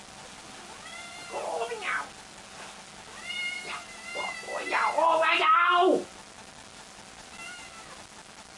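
Domestic cat meowing: a few short calls that rise and fall in pitch, then a louder, longer run of yowling about four and a half to five and a half seconds in, and one more short meow near the end.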